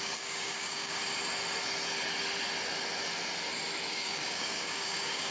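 Battery-powered vacuum cleaner running steadily: a rush of sucked air with one steady motor whine, its nozzle drawn over an amplifier chassis to clean out dust.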